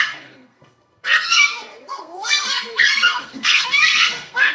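Small dog barking in sharp, high-pitched yaps, once at the start and then in a quick string after a short pause about a second in. The dog is guarding its owner on the couch from a man leaning over her.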